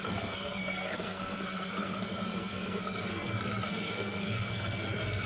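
A 200 W electric hand mixer with twin wire beaters running at a steady whir, whisking eggs with sugar and starch in a stainless steel bowl.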